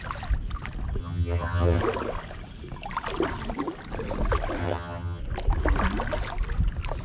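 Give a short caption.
Water lapping and splashing around a small plastic kayak.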